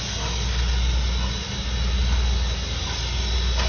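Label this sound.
steam locomotive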